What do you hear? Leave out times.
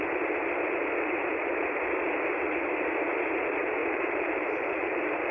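Steady static hiss from a shortwave receiver on an empty 40-metre single-sideband channel, squeezed into the narrow voice filter so it sounds thin and telephone-like. No station comes through: the other station has faded out as band conditions worsened.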